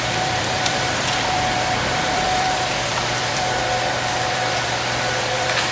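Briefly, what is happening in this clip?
A steady low mechanical hum under an even hiss, with a faint high tone that comes and goes; no distinct knocks or events.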